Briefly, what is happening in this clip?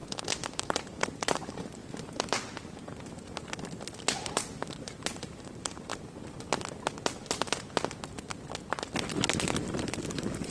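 Long wood campfire burning, crackling with sharp separate pops throughout.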